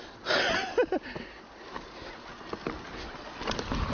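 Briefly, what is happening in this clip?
Nukeproof Mega full-suspension mountain bike descending a dirt forest singletrack: tyre noise on loose dirt with sharp clicks and rattles from the bike over roots and bumps.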